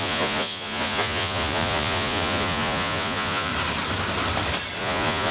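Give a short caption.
Freight cars of a long mixed freight train, boxcars, flatcars and tank cars, rolling steadily past: a continuous rumble of steel wheels on rail with the clickety-clack of the wheels over the rail joints.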